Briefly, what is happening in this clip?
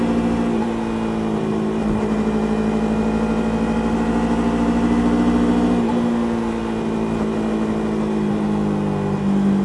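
Stock Yamaha YZF-R3's parallel-twin engine and exhaust under way, heard from the rider's seat.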